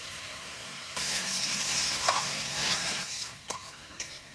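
Ground spice paste sizzling as it fries in mustard oil in a pan, stirred with a spatula while it is cooked down until the oil separates. The sizzle grows sharply louder about a second in, eases off after about two seconds, and then gives way to a few scrapes and light knocks of the spatula.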